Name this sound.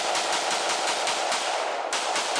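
gunfire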